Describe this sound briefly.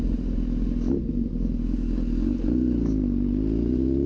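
Honda CBR1000RR inline-four sportbike engine under way at low speed, heard from the rider's helmet.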